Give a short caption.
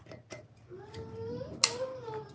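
A few sharp clicks and light knocks from handling a glass Scentsy mini warmer and working its on/off switch, which fails to light it because no bulb is fitted.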